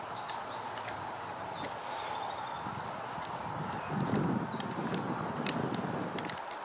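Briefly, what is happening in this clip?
Songbirds singing in quick, repeated high trills over a quiet outdoor background, with sharp clicks and light rattles of metal crutches being planted on grass as a person walks on them as arm extenders.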